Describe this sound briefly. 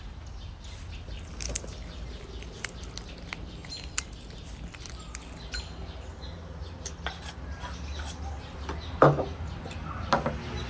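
Birds chirping in the background, broken by a few sharp knocks and clacks.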